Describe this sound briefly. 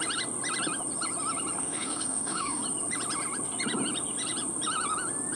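Birds chirping and twittering over a steady high-pitched whine.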